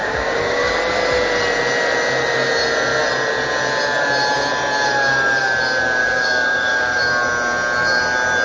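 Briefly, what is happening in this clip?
Leister electric groover's motor running with a steady high whine as it cuts a groove along a floor-sheet seam.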